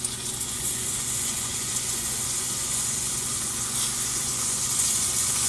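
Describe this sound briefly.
Seasoned coot breast strips sizzling in melted butter in a stainless steel frying pan, the sizzle growing louder as more pieces are laid in.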